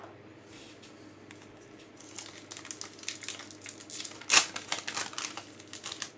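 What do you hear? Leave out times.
Trading-card packs being opened and cards handled: scattered crinkles of pack wrappers and small clicks of cards being flicked through.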